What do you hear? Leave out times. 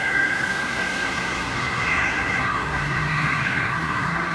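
Dutch ambulance's two-tone siren, alternating high and low notes, coming in over road traffic and growing louder as it approaches. Its notes drop in pitch as it passes.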